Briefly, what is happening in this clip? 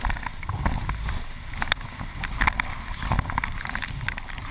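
120-litre Firemove windsurf board planing fast over choppy water.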